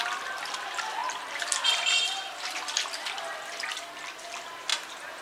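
Water splashing and sloshing in a steel bowl as a hand washes cut hilsa fish pieces, with small drips and splashes, and one sharp knock near the end.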